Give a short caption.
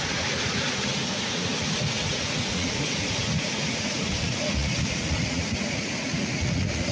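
Muddy floodwater rushing across flooded fields: a steady, even rush of water.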